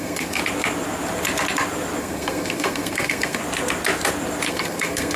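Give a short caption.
Typing on a computer keyboard.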